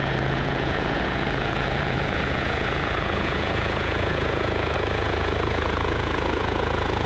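Helicopter running loudly and steadily: main rotor beating fast and evenly over the engine's whine, as it flies in low toward the listener.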